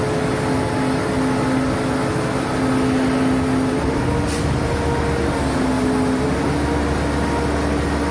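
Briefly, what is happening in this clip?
Engine of a multi-axle modular heavy transporter running steadily as it drives slowly.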